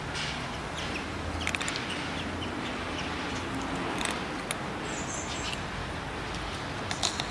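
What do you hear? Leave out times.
Two cats eating dry kibble from a plastic tub: scattered faint crunches and clicks.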